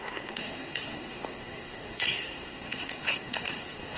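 Light plastic clicks and taps from handling a small screw-on tire-pressure sensor and its cover, with one sharper click about two seconds in and a few quick clicks near the end.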